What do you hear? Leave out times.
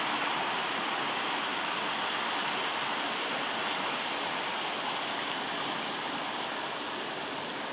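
River water rushing steadily over a shallow riffle or low weir, a constant even rush.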